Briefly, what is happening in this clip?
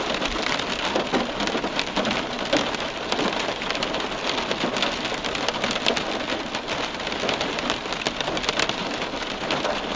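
Steady rain falling.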